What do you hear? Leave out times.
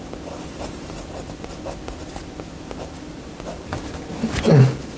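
Pen scratching on paper in short drawing and shading strokes, over a faint steady hum.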